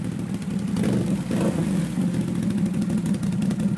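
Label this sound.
ATV engine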